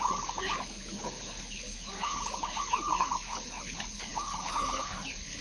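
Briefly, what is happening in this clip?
Zebra doves (perkutut) cooing.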